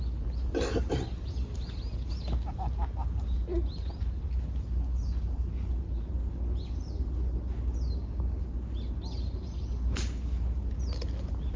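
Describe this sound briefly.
Birds chirping over a low steady outdoor rumble.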